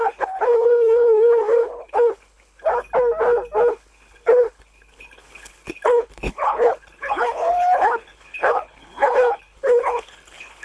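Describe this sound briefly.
Pack of hunting hounds baying and barking in rapid, overlapping barks and yelps at a wild boar held at bay.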